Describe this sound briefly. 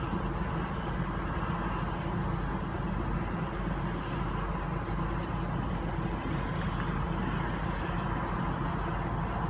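Steady road and engine drone inside a car cruising on a highway, with a few faint, brief ticks here and there.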